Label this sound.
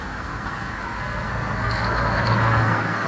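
engine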